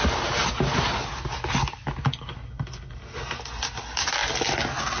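Fingers picking at and peeling reinforced paper sealing tape off a cardboard box, tearing it with a soft rustle, then several short scratches and clicks near the end.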